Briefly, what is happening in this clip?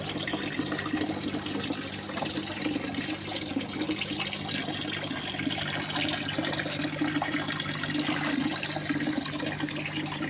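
Water pouring from the hydroponic tower's outlet pipe into the catfish bucket below, a steady splashing stream, over a low steady hum.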